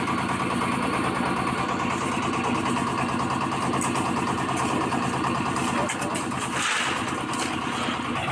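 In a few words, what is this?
engine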